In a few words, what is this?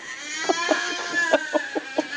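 child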